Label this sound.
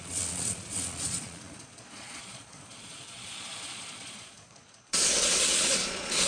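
hammer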